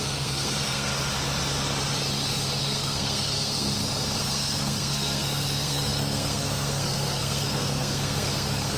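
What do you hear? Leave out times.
Helicopter running on the ground with its turbine engines whining and main rotor turning steadily; the sound holds at a constant level throughout, with no spool-up or lift-off.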